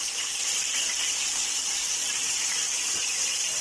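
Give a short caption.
A steady rushing hiss that slowly fades.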